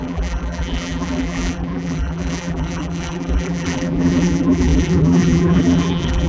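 Jet engines of a twin-engine airliner climbing out after takeoff, heard from the ground as a rushing rumble that pulses in the upper hiss. It swells to its loudest about five and a half seconds in and then begins to fade.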